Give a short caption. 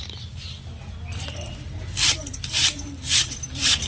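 Knife cutting a raw onion held in the hand, a series of crisp clicking cuts.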